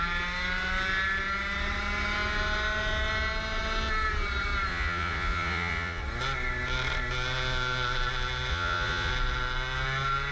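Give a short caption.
Go-kart engine heard onboard under hard driving. Its pitch climbs steadily as it accelerates.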